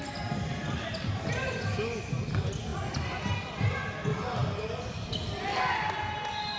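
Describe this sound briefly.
Basketball dribbled on a hardwood gym court, its bounces echoing in a large hall, with shouts and chatter from players and spectators over it.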